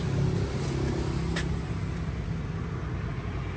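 A car engine idling with a steady low hum that fades slightly, and a single light click about one and a half seconds in.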